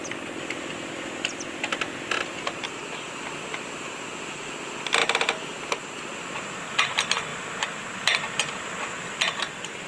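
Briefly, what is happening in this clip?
Irregular metal clicks and knocks from hand work on a power line's wire and steel pole, over a steady high insect drone.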